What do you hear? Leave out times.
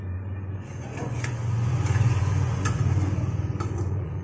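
A metal spatula clicks lightly against a non-stick pan a few times as it stirs a thin, watery curry, over a steady low rumble.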